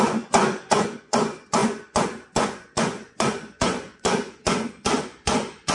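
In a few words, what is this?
hammer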